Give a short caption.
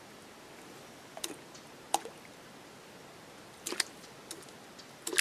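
Scattered sharp clicks and light knocks, about a dozen at uneven intervals, from small movements of a hunter in a metal climbing tree stand.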